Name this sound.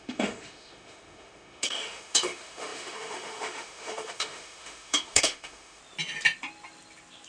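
bird, dishes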